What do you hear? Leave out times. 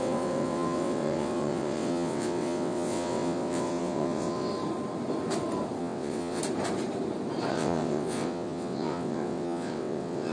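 Sydney suburban electric train heard from inside the carriage as it picks up speed after leaving a station: a steady rumble of wheels on rails.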